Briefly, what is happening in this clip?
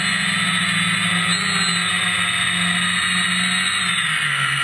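Quadcopter's MT2206 brushless motors and propellers whining steadily in flight, heard from the onboard camera.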